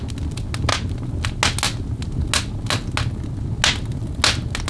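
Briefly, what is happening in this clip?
Fire crackling: irregular sharp pops and snaps, some much louder than others, over a low steady rumble.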